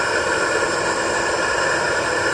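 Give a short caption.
Underwater recording of a scuba diver's breathing over a steady hiss.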